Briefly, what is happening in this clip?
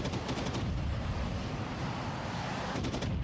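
Rapid automatic gunfire from fighter aircraft over a continuous low rumble.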